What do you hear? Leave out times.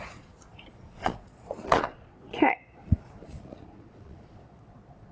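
Solvent being poured into a Soxhlet extractor.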